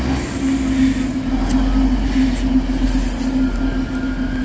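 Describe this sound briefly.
Red DB regional multiple-unit train passing at moderate speed, giving a steady low drone and running rumble.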